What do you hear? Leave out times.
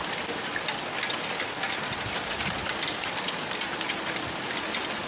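Mixed wet snow and freezing rain falling: a steady hiss with many fine ticks of drops and ice pellets striking surfaces.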